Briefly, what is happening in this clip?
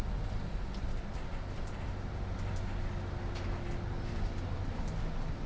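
Volvo coach driving in town, heard from the driver's seat: a steady low engine and drivetrain drone with road noise, faint whines that slowly rise and fall in pitch, and light ticks and rattles from the cabin.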